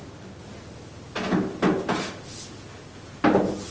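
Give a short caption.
Six-inch black stovepipe sections being fitted together by hand: a few knocks of the sheet-metal pipe.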